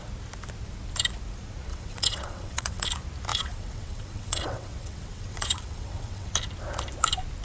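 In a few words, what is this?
fishing tackle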